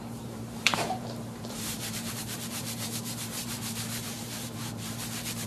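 Hands rubbing briskly back and forth over a patient's back through her top, in quick even strokes several times a second from about one and a half seconds in. A single sharp crack about half a second in is the loudest sound.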